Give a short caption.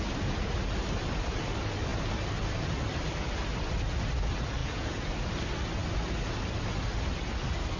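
Steady heavy rain: an even, unbroken hiss of downpour with a low rumble underneath.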